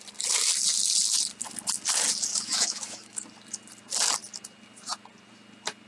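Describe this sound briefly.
Small product package being torn open and crinkled by hand.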